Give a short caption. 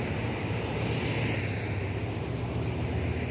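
Diesel-electric locomotive, an SRT GE CM22-7i, pulling a passenger train out slowly.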